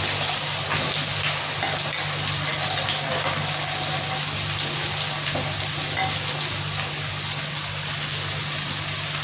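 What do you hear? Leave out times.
Sliced onions sizzling as they fry in hot oil in an aluminium kadai. A steel spatula now and then scrapes and knocks against the pan.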